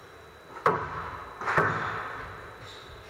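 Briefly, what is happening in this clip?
Squash rally on a glass court.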